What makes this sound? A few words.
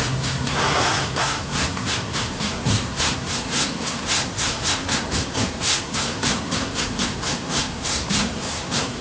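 paintbrush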